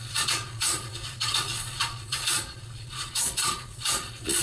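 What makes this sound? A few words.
furnace parts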